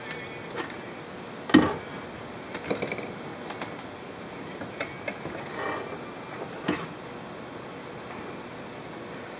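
Handling noise from gloved hands working a multimeter's test probes against a metal fuel sender unit: a few scattered light knocks and clicks, the loudest about one and a half seconds in, over a steady low hiss.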